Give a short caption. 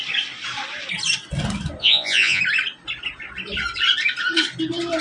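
Budgerigars chattering, a dense mix of rapid chirps, warbles and squawks from several birds at once.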